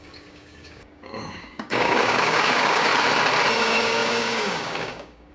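Countertop electric blender switched on about one and a half seconds in and running for about three seconds, blending a liquid protein shake, then winding down and stopping.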